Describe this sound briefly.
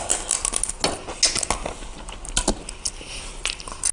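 Close-miked eating of soy-sauce-marinated raw flower crab (ganjang gejang): biting and chewing on the crab, the shell crunching in many sharp clicks, with a few longer, louder mouth sounds.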